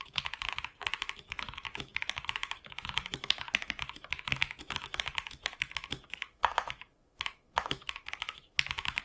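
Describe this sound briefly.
Fast, continuous typing on a KBD67 Lite R2 mechanical keyboard fitted with lubed Cherry MX Black linear switches and PBT Cherry-profile keycaps: a dense clatter of key presses and bottom-outs, with a few brief pauses.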